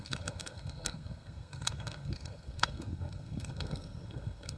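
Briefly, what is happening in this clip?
Small fire of dry grass and twigs crackling: irregular sharp crackles and pops.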